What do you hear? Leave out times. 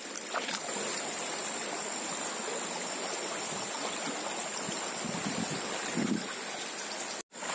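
River water rushing and gurgling steadily past the bank.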